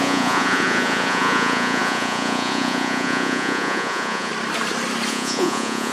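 A motor vehicle's engine humming steadily in the background, sinking slightly in pitch and slowly fading. A brief faint tick comes near the end.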